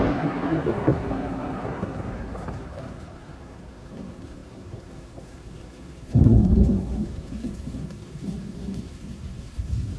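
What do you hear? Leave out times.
Thunderstorm.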